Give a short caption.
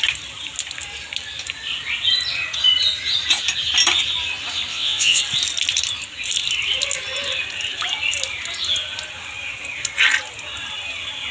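Goat intestines being washed by hand over a metal wok: water dripping and splashing into the pan as the strands are pulled and squeezed, with scattered sharp clinks of glass bangles and metal.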